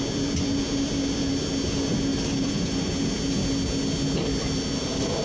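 Indian Railways ICF passenger coach running, heard from its open doorway: a steady rumble of wheels and rushing air with a low hum, and a few sharp clicks from the running gear, about half a second in and near the end.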